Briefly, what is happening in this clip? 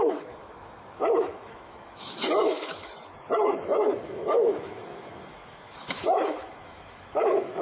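Newfoundland dog barking repeatedly, in quick runs of two to four barks with short pauses between them.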